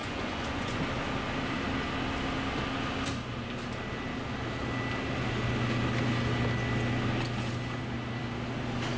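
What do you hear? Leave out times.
Steady hum and rushing air of kitchen machinery.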